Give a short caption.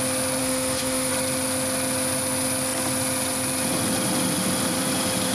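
Chinese mini lathe running, turning a long taper in mild steel while a small DC motor drives the compound slide to feed the tool.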